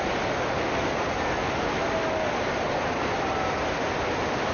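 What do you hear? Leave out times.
Waterfalls and white-water rapids rushing: a steady, loud roar of falling and churning water.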